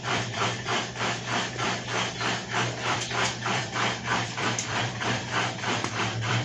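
EASY 17 kg top-load washing machine on its spin cycle, failing to spin: the motor hums steadily under a rhythmic rasping rub that repeats about three times a second. The motor sounds bound up ('amarrado'), the sign of a motor rusted inside.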